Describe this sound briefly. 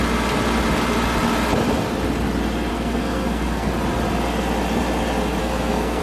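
Tractor engine running at a steady speed while the tractor drives along a road: a constant drone that does not rise or fall.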